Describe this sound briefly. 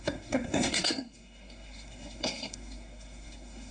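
Small metal clinks of a steel parts dish and tweezers on the workbench.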